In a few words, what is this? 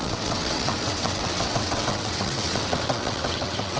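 percussion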